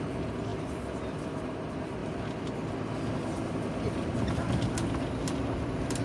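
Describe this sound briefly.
Inside a Volvo 7700 city bus under way: its Volvo D9C six-cylinder diesel engine runs steadily under a haze of road and tyre noise.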